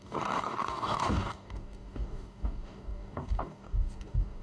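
Dry papery garlic skin crinkling and tearing as cloves are broken off a garlic bulb: a dense rustle lasting about a second near the start, followed by scattered light clicks and taps.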